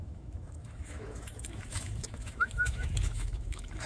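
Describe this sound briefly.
Rustling and irregular clicking in dry leaves and grass as a dog and the person filming move about close to the microphone.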